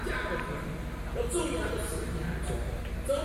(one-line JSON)
{"title": "Ketagalan Boulevard - Speech", "date": "2014-03-30 18:45:00", "description": "Former national policy adviser, the site in protest, People cheering, Nearby streets are packed with all the people participating in the protest, The number of people participating in protests over Half a million\nBinaural recordings, Sony PCM D100 + Soundman OKM II", "latitude": "25.04", "longitude": "121.52", "altitude": "13", "timezone": "Asia/Taipei"}